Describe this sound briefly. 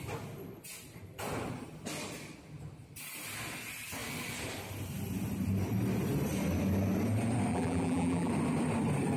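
Toilet paper rewinding machine running, its paper web feeding over the rollers.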